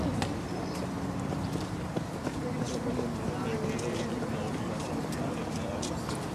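Indistinct voices talking over steady outdoor background noise, with a few short sharp smacks of a football being caught in goalkeeper gloves.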